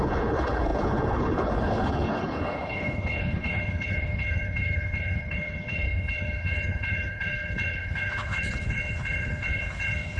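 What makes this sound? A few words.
level crossing bell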